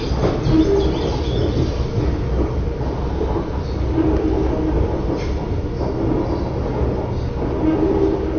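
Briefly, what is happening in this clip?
Inside a Singapore MRT C751B metro train in motion: steady rumble of wheels on rail.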